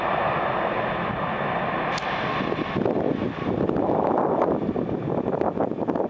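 Boeing 747-400 LCF Dreamlifter's four jet engines at takeoff power, heard from behind as it rolls away down the runway: a steady rushing noise that turns rougher and uneven about halfway through.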